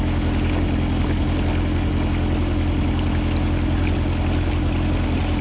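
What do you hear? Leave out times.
Narrowboat's diesel engine running steadily while under way.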